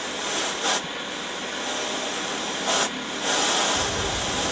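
Converted Sieg X3 CNC mill's end mill cutting into a metal plate: a hissy, scraping cutting noise that grows louder, with a couple of sharp clicks.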